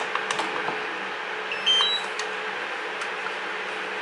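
A few sharp plastic clicks of buttons on a DJI Mavic Air remote controller, then, about two seconds in, its internal buzzer sounds a short rising three-note chime as the remote powers on, the buzzer having been dampened.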